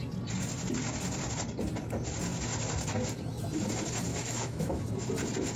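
Paintbrush dragged over a rough plastered concrete wall, spreading sealer: a scratchy brushing hiss in about four long strokes of a second or so each.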